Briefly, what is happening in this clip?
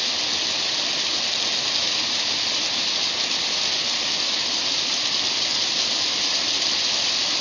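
Steady rush of water spilling over a low dam across a river.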